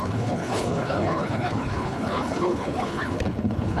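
Crowd of spectators chattering, with two sharp firework bangs in quick succession near the end.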